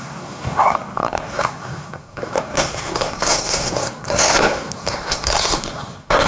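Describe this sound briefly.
Trading-card pack being opened by hand: the cardboard pack box is pulled open and the foil wrapper inside is torn and crinkled.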